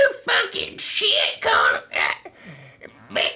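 A man's voice in a put-on character voice, speaking in short choppy bursts with a quieter stretch in the second half, not clear enough to come out as words.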